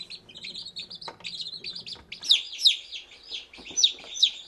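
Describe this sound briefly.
Day-old chicks peeping.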